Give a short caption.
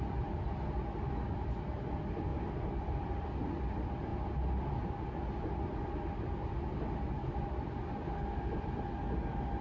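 Interior running sound of a JR East E233 series 0 electric commuter train at speed.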